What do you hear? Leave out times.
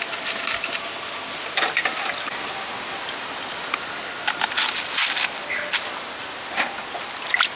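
Oyster shells clicking and clinking against crushed ice and one another as they are set on a platter, in scattered sharp clicks.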